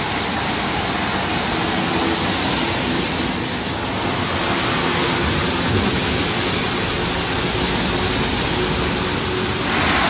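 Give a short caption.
Traffic on rain-soaked streets: a steady hiss of rain and of tyres on wet road, with vehicles passing.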